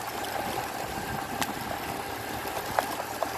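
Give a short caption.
A motor vehicle's engine running steadily, with a faint steady hum and a few light knocks.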